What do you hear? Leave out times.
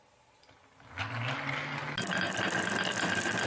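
Marbles pouring out of a toy truck and rolling down a wooden track with wavy grooves, clattering against the wood and each other. Three long rushes of rolling clatter, with scattered single clicks between them.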